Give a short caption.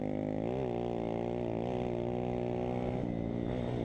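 Pit bike's single-cylinder four-stroke engine running under load, its pitch rising and falling over and over as the throttle is opened and closed.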